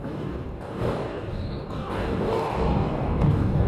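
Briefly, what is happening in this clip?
Squash rally.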